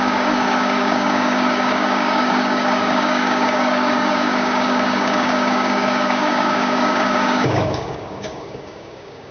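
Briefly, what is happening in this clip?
Metal lathe turning an aluminium disc.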